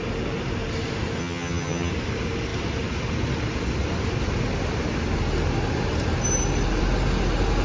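Bus engine and road traffic noise, a steady rumble that grows louder about six seconds in.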